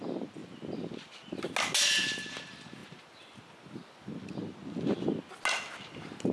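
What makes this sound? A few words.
softball bat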